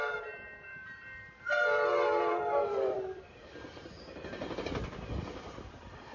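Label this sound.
train horn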